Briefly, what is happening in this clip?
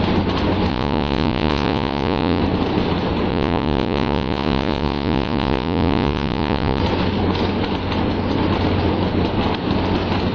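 Steady, loud rushing noise with a low hum underneath, unchanging throughout.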